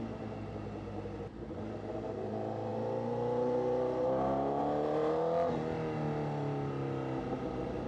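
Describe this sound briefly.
A 2012 Honda CBR1000RR's inline-four engine running through an SC-Project aftermarket exhaust while riding. It holds a steady note at cruise.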